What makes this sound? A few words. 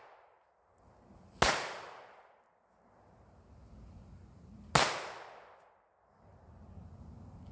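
pistol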